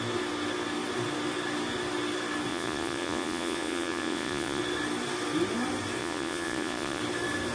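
Pressure washer motor running steadily with a constant whine, while its jet of water sprays and hisses onto a car's soapy bodywork during the rinse.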